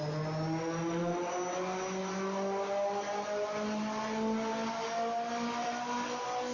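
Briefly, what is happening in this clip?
Turbocharged VW Golf Mk5 four-cylinder engine, running a Garrett GTX2867 turbo at 1.6 bar boost, pulling under load on a chassis dyno.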